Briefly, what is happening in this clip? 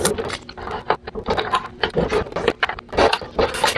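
Irregular clicks, knocks and scrapes of plastic and metal as a spool of flux-core welding wire is handled and pushed onto the spool hub in a MIG welder's wire-feed compartment.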